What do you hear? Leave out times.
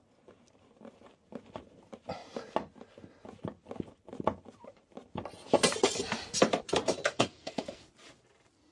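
Small clicks and scrapes of screws and a metal curtain rail being handled overhead as a screw is worked in by hand.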